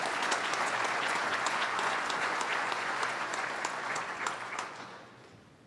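Audience applauding, with individual claps standing out, dying away about five seconds in.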